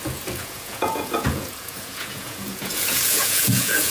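Onions and freshly added ground spices frying in oil in an aluminium pan, stirred with a wooden spoon. A few knocks come first, then from about three seconds in the sizzle grows louder as the spoon turns the mix.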